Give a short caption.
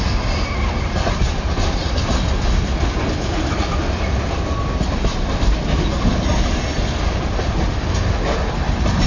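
Freight train of tank cars and covered hoppers rolling past at speed: a steady rumble with the wheels clicking over the rail joints, and a brief high-pitched wheel squeal late on.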